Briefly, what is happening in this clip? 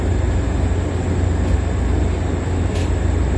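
JR West 115 series electric train standing at a platform, heard from inside the carriage: a steady low hum from its equipment.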